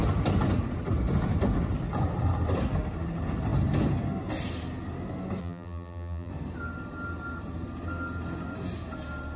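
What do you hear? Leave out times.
McNeilus Meridian front-loader garbage truck on an Autocar ACX chassis running and maneuvering, its diesel engine rising and falling as it works the front loading arms.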